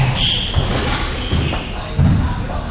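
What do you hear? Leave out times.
Squash ball being struck by rackets and smacking off the court walls during a rally.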